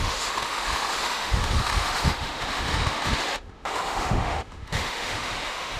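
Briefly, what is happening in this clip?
Cordless hedge trimmer running as its blades cut through a cotoneaster hedge.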